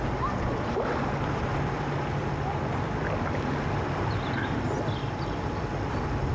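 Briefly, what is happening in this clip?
Steady outdoor wash of water and wind.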